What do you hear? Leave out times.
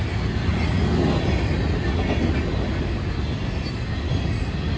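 Freight cars of a passing freight train rolling by close to the track.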